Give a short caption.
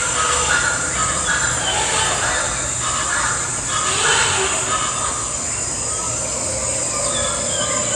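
Bird calls, many short chirps, over a steady high insect chirring.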